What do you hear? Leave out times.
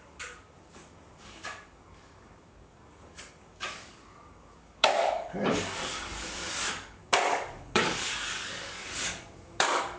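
Drywall taping knife spreading and scraping joint compound on drywall.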